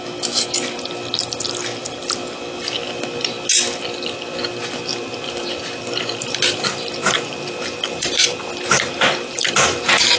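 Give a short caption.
Wet chewing and mouth smacks of a person eating spaghetti carbonara, with a fork clicking against the plate.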